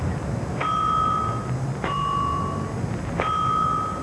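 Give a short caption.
Street traffic: a steady low rumble with five horn toots.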